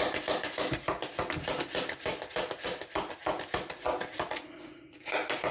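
A deck of cards being shuffled by hand: a quick, continuous run of soft card clicks that pauses briefly about four and a half seconds in, then starts again.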